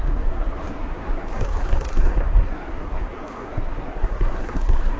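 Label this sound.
wind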